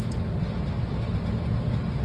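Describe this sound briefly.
A steady low background rumble.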